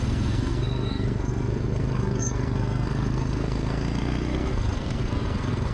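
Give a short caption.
Small motorbike engine running while riding, with wind rushing over the microphone.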